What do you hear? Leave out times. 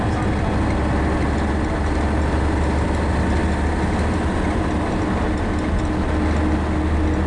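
Cabin sound of a Scania N113CRB bus on the move: the rear-mounted 11-litre straight-six diesel and Voith automatic gearbox drone steadily, with road and body rumble. The pitch of the drone shifts slightly a few times.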